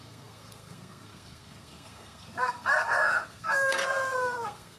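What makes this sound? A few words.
rooster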